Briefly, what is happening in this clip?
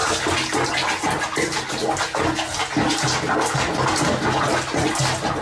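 Water splashing and sloshing in a small basin around a cat being bathed, as a run of many small, irregular splashes.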